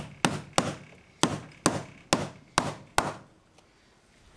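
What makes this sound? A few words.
hammer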